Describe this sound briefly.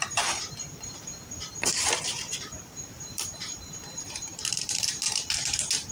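Scissors cutting out a paper tracing pattern.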